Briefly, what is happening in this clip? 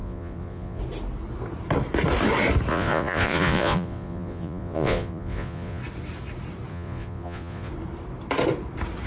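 Hands handling and unfolding fabric briefs on a wooden table: short bursts of cloth rustling.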